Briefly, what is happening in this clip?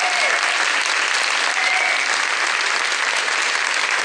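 Audience applauding steadily.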